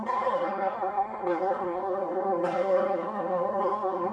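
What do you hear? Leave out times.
Orthodox monastery bells ringing with a 7,150 kg great bell among them.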